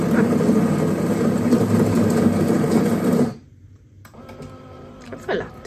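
Cecotec WiFi bean-to-cup coffee machine working through its brewing cycle: a loud, steady mechanical buzz that cuts off suddenly about three seconds in, leaving a much quieter hum.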